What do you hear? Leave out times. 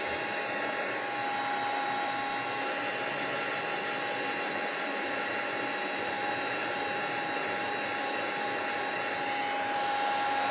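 Embossing heat gun running steadily: a blower rush with a high motor whine, heating clear embossing powder on a stamped card.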